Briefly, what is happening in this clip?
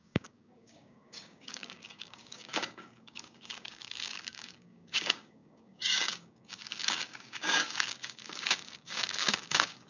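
Plastic wrapping film being torn and crinkled off a new car exhaust silencer.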